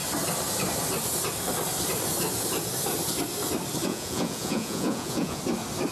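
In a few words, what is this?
steam locomotive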